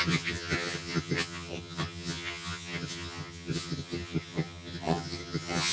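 Syrian brown bear purring: a rapid, uneven run of short, low pulses.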